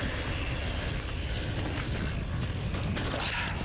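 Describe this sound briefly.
Wind buffeting the microphone of a mountain biker's camera while riding, with the bike's tyres rolling over rock and a few short knocks and rattles from the bike.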